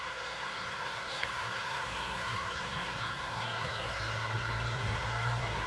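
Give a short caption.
Four-cylinder diesel engine of a Kubota M6040SU tractor running under load while pulling a disc plough through soil.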